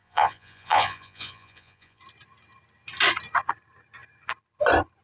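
Light knocks and clicks at irregular intervals: two sharp ones about half a second in, then a quicker cluster of smaller clicks and knocks in the last few seconds.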